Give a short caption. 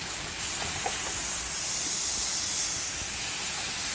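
Beef slices sizzling on a hot grill pan as more raw pieces are laid on, a steady hiss.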